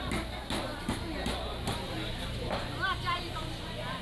台南東門市場, Tainan City - Walking in the traditional market
Walking in the traditional market